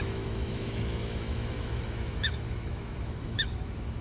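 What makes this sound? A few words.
goose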